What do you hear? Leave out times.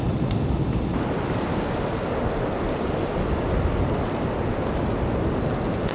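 Steady rain on the tent fabric, with irregular sharp pops and crackles from wood burning in a small stove through the first two-thirds.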